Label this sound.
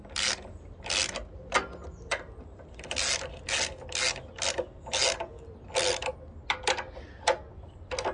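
ratchet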